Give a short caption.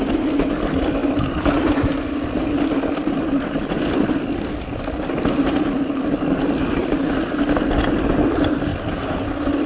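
Mountain bike rolling fast down a rough dirt trail: a steady tyre and wind noise with a low hum and many small knocks and rattles over bumps.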